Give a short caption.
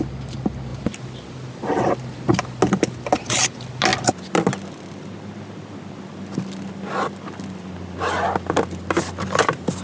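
Pen scratching lines onto paper and card along a steel ruler, with the ruler and steel pattern weights being moved and set down on a cutting mat: scattered clusters of faint scratches, taps and small metallic clicks.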